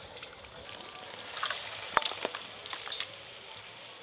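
Metal spatula clinking and scraping against a wok and a steel bowl as thick chicken curry is served out, a handful of sharp clinks over a soft hiss.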